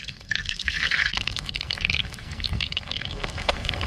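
Hot oil sizzling and crackling in a blackened iron wok as peeled boiled eggs fry in it.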